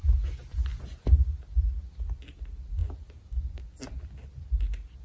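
Newborn kittens suckling at their mother cat, with soft wet clicks and smacking. Under it run irregular low muffled thumps, about two a second, that ease off near the end.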